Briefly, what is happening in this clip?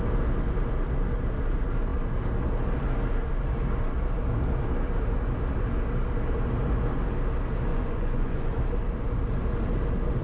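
Steady low rumble of road and engine noise inside a small car, likely a Suzuki Alto, cruising along a highway, with no changes.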